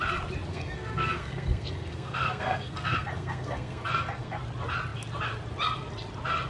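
Domestic fowl calling nearby, a run of short repeated calls about two a second, over a steady low hum.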